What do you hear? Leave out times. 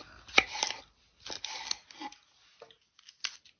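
Kitchen knife slicing a green bell pepper into strips on a wooden cutting board.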